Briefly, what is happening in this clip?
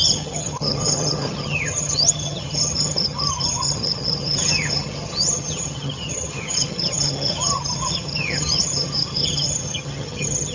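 Outdoor insect chorus.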